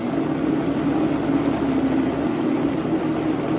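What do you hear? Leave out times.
Blender motor running steadily on its low setting, churning a thick sofrito mix of chopped peppers, onions and garlic.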